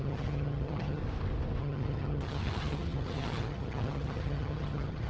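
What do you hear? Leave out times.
Heavy wind noise on the microphone of a boat under way across open water.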